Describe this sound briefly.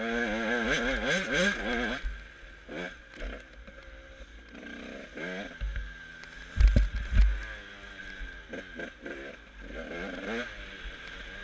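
Dirt bike engine revving up and down through the gears.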